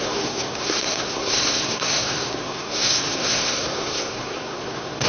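Spruce boughs rustling and twigs crackling as they are handled and packed onto a frame, with one sharp twig snap about one and a half seconds in and a louder rush of rustling branches near the end.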